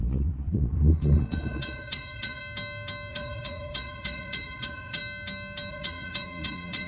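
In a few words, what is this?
crossing bell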